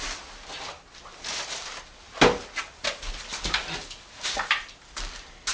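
Irregular rustling, scraping and light knocks of building scraps and materials being handled on the floor, with one sharp knock about two seconds in.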